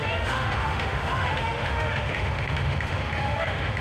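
Spectators chattering in a street crowd over a steady low drone from slow-moving parade trucks.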